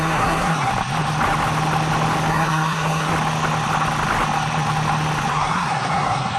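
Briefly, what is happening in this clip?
Motorcycle engine heard from on board while riding downhill.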